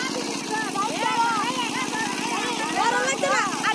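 A small engine running steadily with an even pulsing drone, under several people's voices talking over one another.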